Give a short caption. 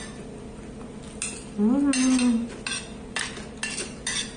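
Metal spoon clinking and scraping against a ceramic plate in sharp, irregular clicks, scooping up the last of the food.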